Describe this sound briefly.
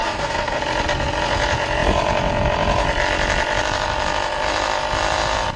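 OZ case-reed two-stroke bicycle engine, not yet tuned and breathing through an MZ65 expansion pipe, running hard at riding speed with a steady buzzing note, with wind rushing over the microphone.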